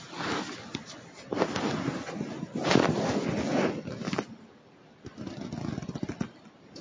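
Rustling and rubbing of handling noise as a phone is picked up and moved about against fabric, with a few small clicks. It comes in one longer stretch of about four seconds, then a fainter, shorter one near the end.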